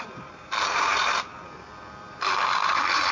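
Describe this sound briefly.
Small handheld electric rotary tool with a grinding bit whining as it grinds and cuts into a PVC pipe.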